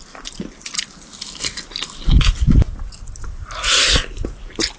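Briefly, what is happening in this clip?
Close-up eating sounds: a steel spoon clinking and scraping against a steel plate of rice and egg fry, and mouth chewing, in a run of short, sharp clicks.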